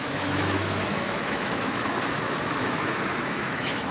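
Steady rushing noise of a heavy vehicle passing close by, with a low hum in the first second.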